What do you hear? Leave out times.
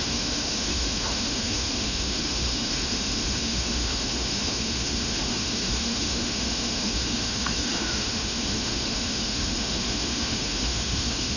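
Pot of chili simmering in an enamelled Dutch oven, a steady sizzling hiss with a few faint clicks of the stirring spoon.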